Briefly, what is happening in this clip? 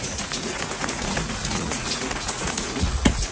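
Footsteps on wet stone and brick paving, with light rain pattering and dripping around them.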